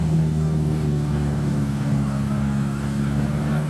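Ferrari F40's twin-turbo V8 running at low revs as the car pulls away slowly, its note dipping slightly midway and rising again.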